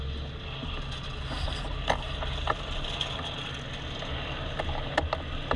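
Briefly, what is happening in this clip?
An aircraft engine running at low power.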